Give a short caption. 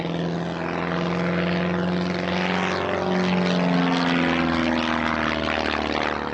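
Propeller-plane engine drone, a steady pitched hum with a rushing noise over it, shifting pitch slightly a few times.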